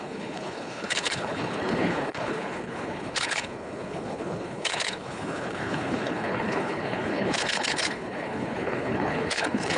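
Camera shutter firing: single shots a couple of seconds apart, then a quick burst of several frames about seven and a half seconds in, over the steady wash of surf on the beach.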